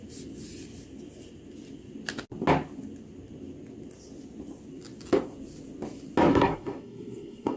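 Handling noise from a calf-leather belt with a metal buckle: several short clicks and knocks as it is turned in the hands, the loudest about three seconds in and again about six and a half seconds in, over faint room tone.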